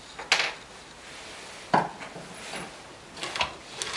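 Metal-on-metal and metal-on-wood clanks as a cast-iron machinist's vise is handled on its plywood base: a sharp clank about half a second in, a heavier knock near two seconds, then a quick cluster of lighter clicks near the end.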